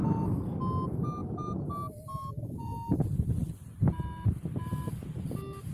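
Paragliding variometer beeping in short high tones over wind rush and buffeting on the microphone. The beeps come quickly and step up in pitch at first, then slow and drop lower. On a vario, beeping like this signals rising air.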